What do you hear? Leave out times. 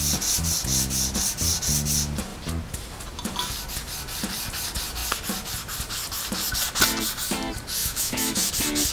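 Hand-polishing of a metal firearm action with 240-grit abrasive paper backed by a pink eraser and wet with WD-40: quick back-and-forth rubbing strokes with a high hiss.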